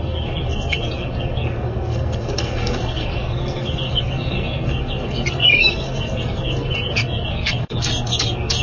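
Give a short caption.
American robin nestlings begging.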